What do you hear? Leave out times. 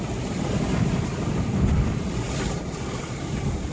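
Cabin noise of a Jeep Liberty 2.8 CRD turbo diesel being driven at road speed: a steady, loud rush of road and wind noise over a low rumble, with wind buffeting the microphone.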